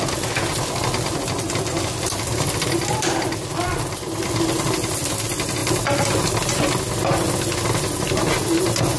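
Plastic slotted spatula stirring and scraping bitter gourd and egg in a non-stick frying pan, with a handful of sharp knocks against the pan, over a steady low hum.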